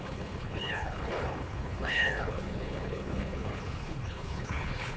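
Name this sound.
kitten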